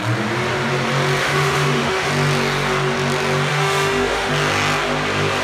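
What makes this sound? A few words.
monster truck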